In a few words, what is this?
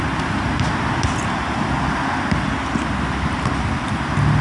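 basketball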